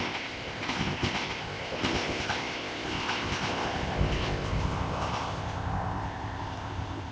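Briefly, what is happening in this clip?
NJ Transit commuter train passing at speed, its wheels clicking irregularly over the rails.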